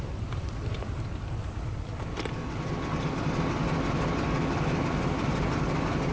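Diesel locomotive engine running as it rolls slowly closer, a steady low rumble that grows a little louder about halfway through, with a faint steady whine over it. A single sharp click about two seconds in.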